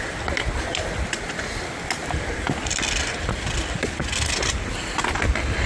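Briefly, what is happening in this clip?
A hiker's steps across loose slate rocks beside a creek.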